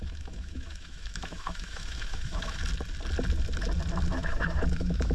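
Underwater noise around a freediver just after a speargun shot: a low rush of water with scattered clicks and knocks that grow quicker and denser toward the end.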